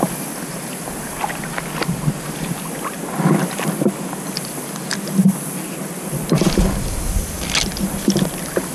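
Irregular knocks and clicks from a spinning rod and reel being handled close to a head-mounted camera, a dozen or so scattered over a faint steady hiss, the sharpest a little past the middle.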